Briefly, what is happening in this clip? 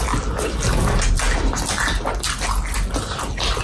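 Close-up eating sounds of spicy instant noodles.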